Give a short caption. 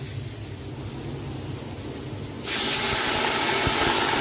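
Frying in a steel pot.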